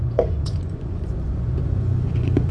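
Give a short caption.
Low steady background hum.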